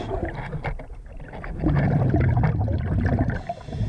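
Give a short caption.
A scuba diver breathing through a regulator underwater.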